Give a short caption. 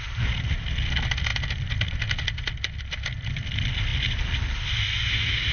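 Air rushing over a skydiver's helmet-camera microphone in freefall, a heavy steady wind rumble.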